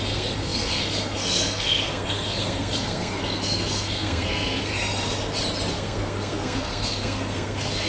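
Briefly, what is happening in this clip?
Birds chirping continuously, many short high chirps overlapping one another, over a steady low hum.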